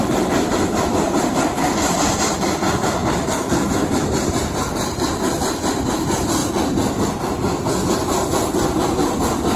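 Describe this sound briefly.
Steam-hauled passenger train heard from an open carriage window on the move: the locomotive working ahead, with steady wheel-on-rail running noise and the rush of air past the coach.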